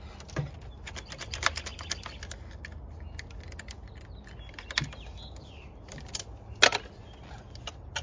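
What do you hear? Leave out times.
Scattered sharp clicks and taps of hand tools and metal parts being handled.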